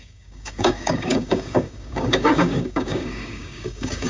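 Irregular light clicks and knocks with fabric rustling as freshly sewn patchwork squares are drawn out from under a sewing machine's presser foot after a seam. The sounds start about half a second in.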